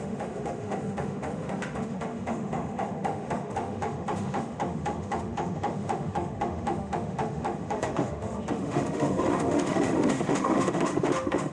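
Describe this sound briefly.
Stainless-steel shallot peeling machine running with a fast, regular clatter.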